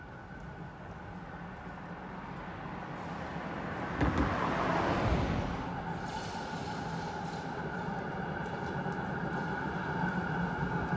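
A Melbourne tram approaching along the street, its running hum growing steadily louder toward the end. About three and a half seconds in, a car passes close by with a loud, brief tyre whoosh that falls in pitch.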